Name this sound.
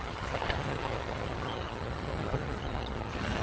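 waves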